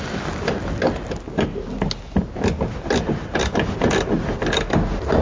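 Socket ratchet wrench clicking in short, irregular strokes as a seat-harness mounting bolt is tightened, with a louder click near the end.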